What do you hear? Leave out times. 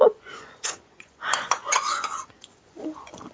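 A spoon clinking and scraping against a bowl as food is spooned out.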